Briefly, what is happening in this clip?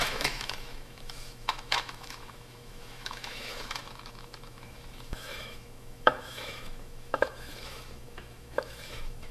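Wooden spoon stirring soft tofu stew in a Korean earthenware pot (ttukbaegi), with scattered sharp knocks and clicks of the spoon against the pot.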